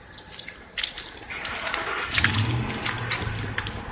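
Water splashing and trickling onto wet asphalt, starting about a second in, with a low steady hum joining about halfway through.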